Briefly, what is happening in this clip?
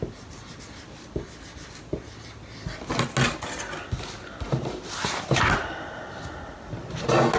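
Dry-erase marker writing on a small whiteboard: several short strokes in separate bursts.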